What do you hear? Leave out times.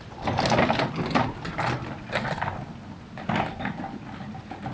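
Footsteps on outdoor stairs.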